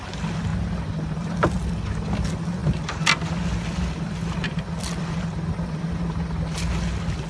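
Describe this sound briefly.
Small boat's outboard motor running steadily at trolling speed, a constant low hum.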